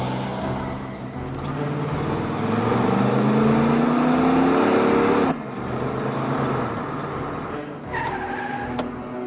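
Car engine accelerating hard, its note climbing steadily in pitch, then cutting off sharply about five and a half seconds in to a lower, steadier engine hum. Two brief higher chirps sound near the end.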